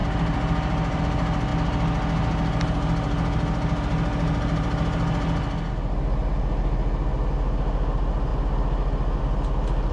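Deutz-Fahr 8280 tractor's six-cylinder diesel engine running steadily. About halfway through, the sound changes to a deeper, duller hum.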